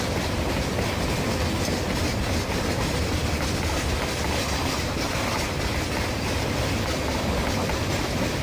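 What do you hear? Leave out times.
A long freight train's wagons rolling past at close range, a steady clickety-clack of wheels over the rail joints.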